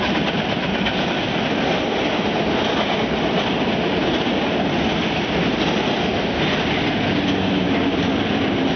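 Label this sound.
freight train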